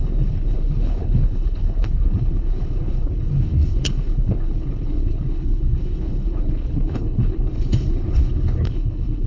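Hyundai i30 idling, heard from inside the cabin as a steady low rumble, while the steering wheel is turned back and forth with no clunk from the steering: the crushed rubber spider bushing in the steering column coupling has been replaced. A few faint light clicks come through now and then.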